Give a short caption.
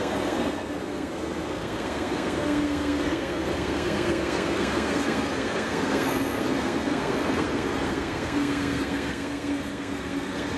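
Electric-hauled freight train passing close by.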